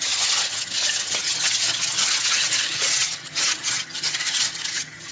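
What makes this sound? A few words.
aluminium foil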